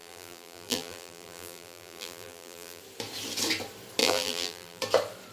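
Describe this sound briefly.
A spatula stirring and scraping thick grated-carrot halwa around a wide aluminium kadai.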